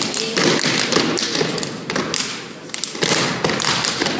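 Boots stomping on a stage floor in a step-dance routine: a fast, uneven run of knocks and thuds, easing off briefly a little past halfway.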